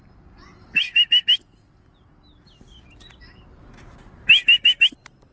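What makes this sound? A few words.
whistle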